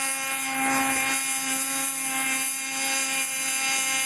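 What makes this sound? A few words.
engine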